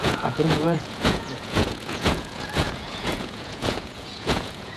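Cypress mulch poured out of a plastic bag: the bag crinkles and the mulch falls in a run of irregular rustles and crackles.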